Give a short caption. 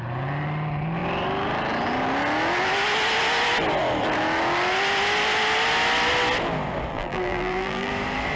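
Hennessey Venom GT's twin-turbocharged V8 at full-throttle acceleration, its pitch climbing steadily through each gear.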